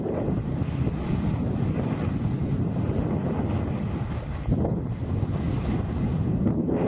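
Wind buffeting the camera microphone as a snowboard slides down a groomed slope: a loud, steady low rushing noise mixed with the scrape of the board on snow, swelling slightly twice near the end.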